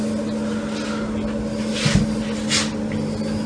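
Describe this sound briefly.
Platter holding an upturned metal loaf pan set down on a cloth-covered table.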